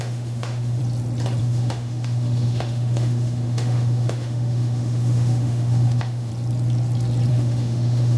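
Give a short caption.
Garlic and sliced onions sizzling in an aluminium frying pan, with a metal spoon clicking and scraping against the pan as they are stirred. A steady low hum runs underneath.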